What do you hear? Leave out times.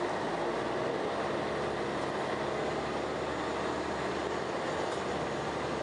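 Scania L113CRL bus's diesel engine and ZF automatic gearbox heard from inside the saloon while the bus is under way: a steady drive with a thin gearbox whine that comes and goes.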